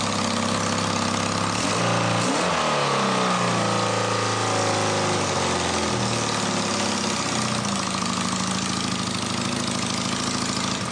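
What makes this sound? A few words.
motorcycle engine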